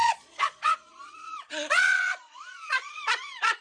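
A man's high-pitched shrieking laughter: a run of squeals that slide in pitch, loudest at the start and in a long squeal about two seconds in, with shorter shrieks near the end.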